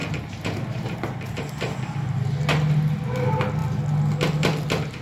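A wooden spatula stirs and scrapes thick, simmering tomato chutney in a non-stick kadhai, with irregular knocks and scrapes against the pan. Under it runs a steady low hum that stops near the end.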